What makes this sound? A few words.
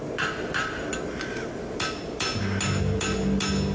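hammer and anvil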